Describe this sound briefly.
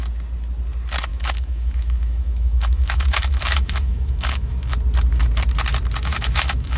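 3x3 Rubik's Cube being turned fast by hand in a speed solve: quick runs of plastic clicking and clacking as the layers snap round, broken by short pauses.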